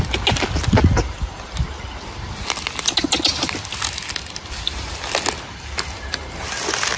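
Footsteps through tall grass and scrub, with scattered crackles and snaps of dry twigs and stalks and a rustle of leaves.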